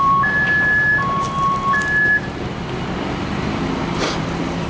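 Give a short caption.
Dump truck engine running steadily.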